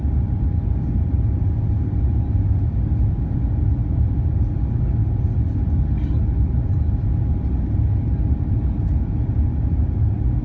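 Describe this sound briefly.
Cabin noise of an Airbus A350-941 in its climb after takeoff, heard from a window seat: a loud, steady rumble of its Rolls-Royce Trent XWB engines and the rushing air, with a steady thin whine above it.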